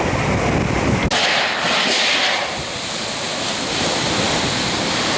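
Hurricane wind rushing steadily, with gusts buffeting the microphone in a low rumble. About a second and a half in the sound changes abruptly to a brighter, hissing rush.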